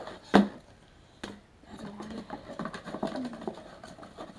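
Plastic product packaging and paper leaflets being handled: rustling and small clicks, with one sharp click about half a second in and a softer one about a second later.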